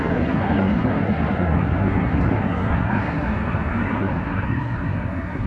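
Steady rumble of a passing vehicle, easing slightly toward the end.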